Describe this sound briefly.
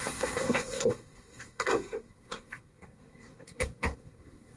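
Light clatter and rustling of hard objects being handled on a workbench, in a few short spells with sharp clicks between them.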